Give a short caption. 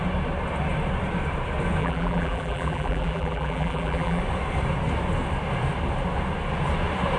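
Passenger train running along the rails, a steady rumble of the carriage and wheels heard from inside the car.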